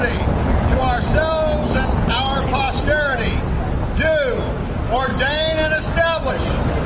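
A man reciting slowly in a declaiming voice, over a steady low rumble of city traffic.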